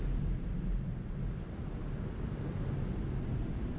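Steady low rumble of traffic on the freeway bridge overhead, mixed with wind buffeting the microphone.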